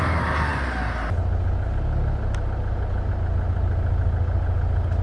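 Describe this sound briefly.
UAZ Patriot SUV's engine running.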